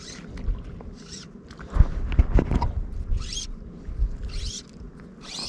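Fly line stripped in by hand through the rod's guides during a popper retrieve, a short zipping hiss with each pull about once a second: two pulls, a pause, then three more. A few low knocks, the loudest sounds here, fall in the pause about one and a half seconds in.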